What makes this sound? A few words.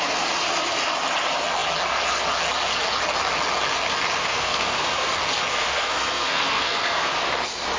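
mixer truck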